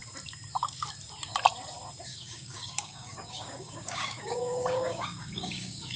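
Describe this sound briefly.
Chickens clucking, with three drawn-out calls.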